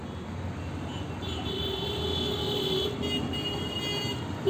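Vehicle horns honking in street traffic: a long honk starting about one and a half seconds in, a brief broken one after it, and a louder honk near the end, over a steady background hiss.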